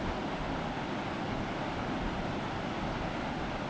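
Steady rushing of a waterfall, an even wash of water noise without breaks.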